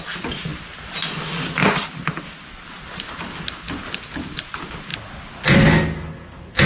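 Hammer blows on the dented front body panel of a 1979 Ford F250: four loud strikes on the sheet metal starting about five seconds in, each ringing briefly. Before them, a few light clicks and knocks.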